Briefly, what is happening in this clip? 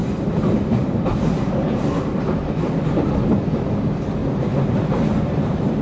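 JR 189-series electric train heard from inside the passenger car while running: a steady rumble of wheels and bogies on the track. Clickety-clack from the wheels passing over rail joints comes in several short runs.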